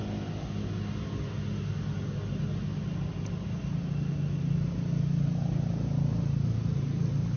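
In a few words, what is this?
vehicle engine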